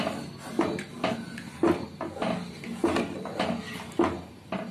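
Wooden spatula stirring thin, watery curry gravy in a nonstick pan, one short stroke sound about twice a second as the added water is mixed in.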